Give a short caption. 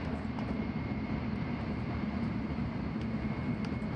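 Shinkansen bullet train running at speed, heard inside the passenger car: a steady, unbroken running noise with a faint thin high tone held through most of it.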